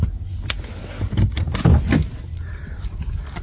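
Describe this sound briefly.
Handling noises inside a car's open driver's door, likely from reaching for the hood release: scattered clicks, rustles and knocks.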